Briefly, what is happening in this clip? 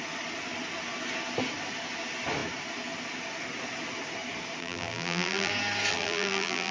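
Wood-splitting bandsaw mill running steadily.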